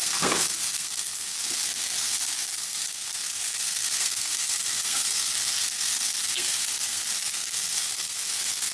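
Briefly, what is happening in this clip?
Sliced onions sizzling steadily in a hot non-stick frying pan. Now and then wooden chopsticks stir them, scraping and clattering against the pan.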